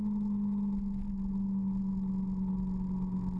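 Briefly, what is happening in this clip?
Motorcycle engine running steadily at cruising revs through corners, with wind rumble on the microphone.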